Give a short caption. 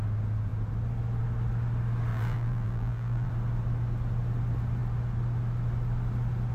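1966 Ford F100 pickup's 302 V8 running steadily at highway cruising speed, a low, even drone with road noise, heard from inside the cab.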